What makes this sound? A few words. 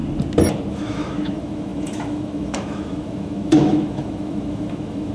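clock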